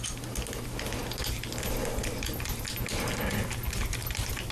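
A ratcheting screwdriver driving the pivot screw on a folding knife: a run of faint, irregular clicks.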